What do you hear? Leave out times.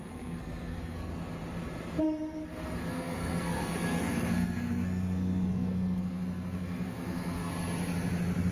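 Class 170 Turbostar diesel multiple unit running under power along the platform, its underfloor diesel engines growing louder as it comes close and passes.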